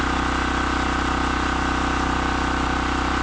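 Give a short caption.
Gas engine of a Harbor Freight 2500 PSI pressure washer (160 cc) running steadily.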